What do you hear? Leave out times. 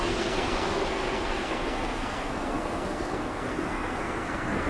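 Typhoon wind rushing steadily, swelling and easing in gusts.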